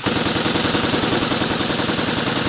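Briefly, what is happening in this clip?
Machine-gun fire.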